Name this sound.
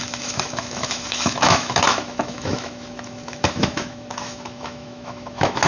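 cassette cases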